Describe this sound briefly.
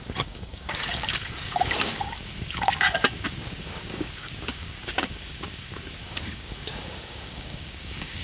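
Water sloshing and trickling in a metal camping pot as it is handled, over the short clicks of a crackling campfire.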